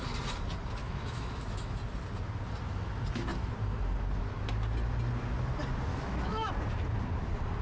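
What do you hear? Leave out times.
Street traffic: cars passing with a steady low rumble.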